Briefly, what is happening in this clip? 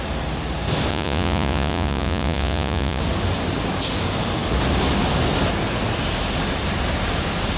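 Jet engines of a Boeing 747 airliner roaring on climb-out.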